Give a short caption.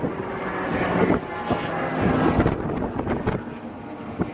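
Car engine running, with wind on the microphone.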